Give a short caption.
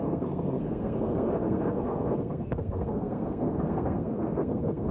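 Wind buffeting the microphone.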